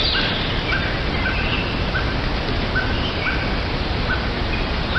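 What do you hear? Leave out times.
Wild songbirds singing and calling over a steady hiss from a trail camera's microphone.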